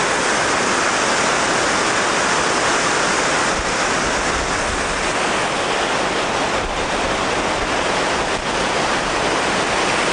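Whitewater of the St. Francis River rushing over rocky rapids, a loud, steady noise of running water from a river running high.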